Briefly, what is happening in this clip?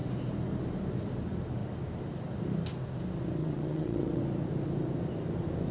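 Steady chorus of insects: a continuous high-pitched trill with a fainter pulsing chirp under it, over a low hum of outdoor ambience.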